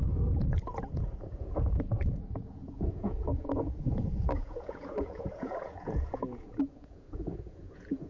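River water heard through a submerged camera microphone: muffled low rumble and sloshing with many short knocks and clicks. Near the end the sound opens up and turns hissier as the camera comes out of the water.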